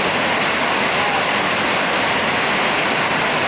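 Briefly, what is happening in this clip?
Mountain stream rushing and splashing over boulders in a steady roar of water.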